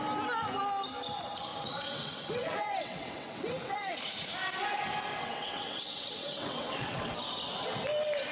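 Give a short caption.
Basketball game in an echoing sports hall: sneakers squeaking on the wooden court several times, the ball bouncing, and voices calling out.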